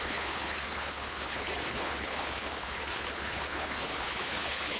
漁福村, Hsiao Liouciou Island - Small beach
At the beach, Sound of the waves
Zoom H2n MS+XY
Liuqiu Township, Pingtung County, Taiwan, 1 November 2014